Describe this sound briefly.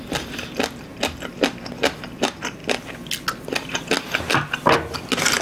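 A man chewing food close to the microphone.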